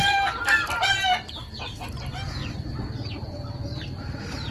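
A chicken clucking in two short bursts of high calls in the first second and a half, followed by fainter high chirps over a steady low hum.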